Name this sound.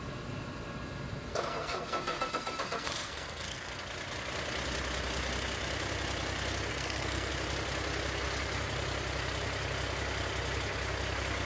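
diesel engine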